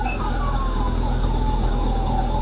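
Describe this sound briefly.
Police car sirens.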